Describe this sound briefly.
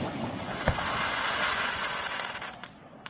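Aerial fireworks shells bursting close overhead.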